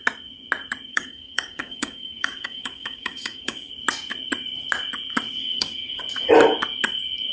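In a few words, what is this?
parrot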